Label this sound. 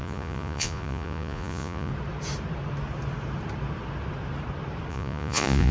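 rifle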